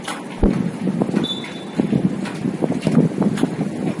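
Scattered light knocks and taps, with one sharper, deeper thud about half a second in, and a brief faint high whistle about one and a half seconds in.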